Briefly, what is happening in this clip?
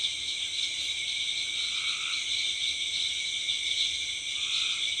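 Evening insect chorus, a steady high-pitched trilling.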